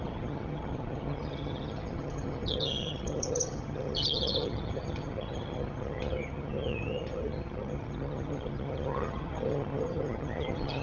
Île Renote, Trégastel, France - Robin Redbreast and distant sea [Ile Renote ]
Un Rouge-gorge dans un arbre, la mer et du vent en arrière plan.
A Robin Redbreast close and the sea heard from the other side of the peninsula.
April 2019.